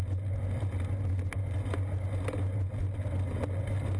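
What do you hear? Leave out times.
Steady low rumble of wind buffeting and road vibration, picked up by a GoPro Hero 2 mounted on a moving bicycle's seat post.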